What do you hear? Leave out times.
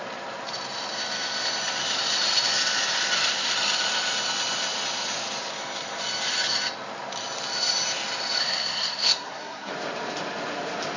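Bandsaw running and rip-cutting a wooden block into blanks for wheel spokes. The sawing hiss comes in long stretches broken by short pauses, over the machine's steady hum.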